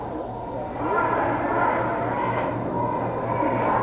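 Crowd noise in a high-school gymnasium: many spectators' voices blended together, swelling about a second in, over a steady low hum.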